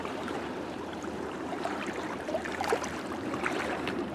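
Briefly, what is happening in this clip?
Calm sea lapping and trickling gently among shore rocks.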